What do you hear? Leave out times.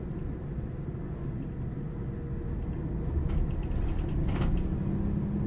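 Mercedes-Benz O550 Integro coach's diesel engine idling steadily at a standstill, a low rumble.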